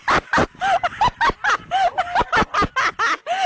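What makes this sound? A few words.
laughter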